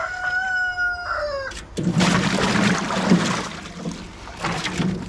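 A rooster crows once, a single drawn-out call that drops away at the end. Then water sloshes and splashes loudly in a metal washtub as a beagle is dunked and worked over in flea dip.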